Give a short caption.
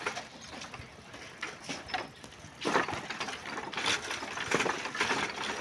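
Wooden handcart rolling over interlocking paving blocks.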